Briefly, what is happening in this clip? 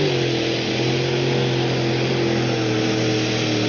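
Super stock pulling tractor's turbocharged diesel engine, pulsing at idle.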